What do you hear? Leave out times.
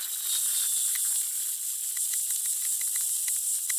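Stick-welding arc from a SUZUKID WELD-ON140 arc welder running a bead on steel.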